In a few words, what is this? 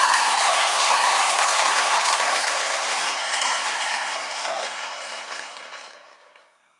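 applause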